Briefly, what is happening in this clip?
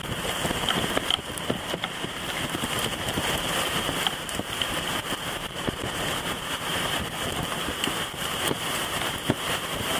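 Tornado winds rushing steadily, with blowing rain and dust.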